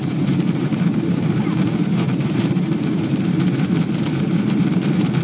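Steady low drone of a Boeing 777-200's engines and rushing air, heard from inside the passenger cabin in flight.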